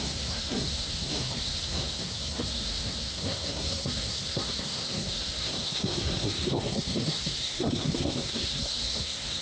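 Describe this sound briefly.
LNER B1 class 4-6-0 steam locomotive No. 1264 pulling a train away, heard from a carriage behind: a steady hiss of steam.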